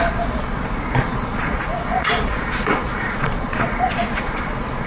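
A metal spoon clinking and tapping four times against a small glass jar and cooking pot while shrimp paste is scooped out, the two taps in the middle being the loudest.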